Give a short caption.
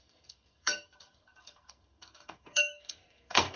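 A glass mixing bowl is knocked a few times, each clink ringing briefly.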